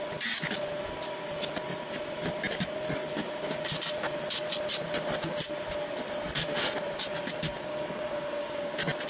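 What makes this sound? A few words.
angle grinder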